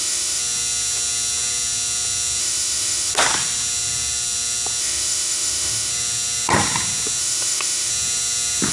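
Two sharp pops of a baseball smacking into a leather glove, about three seconds apart, over a steady low hum.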